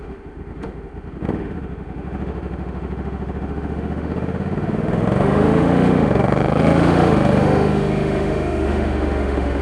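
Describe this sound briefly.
Honda Africa Twin 1100's parallel-twin engine idling steadily, with a few single clicks.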